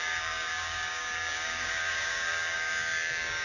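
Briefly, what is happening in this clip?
Corded electric hair clipper buzzing steadily as it shaves hair off a scalp.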